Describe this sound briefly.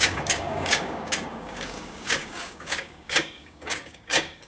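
Hydraulic floor jack being pumped to raise an outboard motor's lower unit by its skeg.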